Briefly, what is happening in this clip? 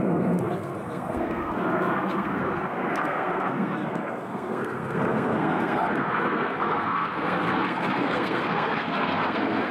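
Yakovlev Yak-130 jet trainer's twin turbofan engines as it flies aerobatics overhead.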